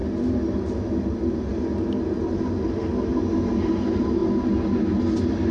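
Train passing: a steady rumble with a low hum, getting a little louder near the end.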